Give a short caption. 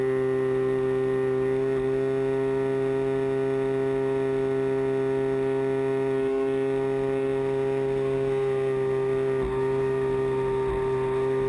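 The 40cc CRRC two-stroke gas engine of a giant-scale RC plane, heard up close from the airframe, running steadily in flight with its propeller turning.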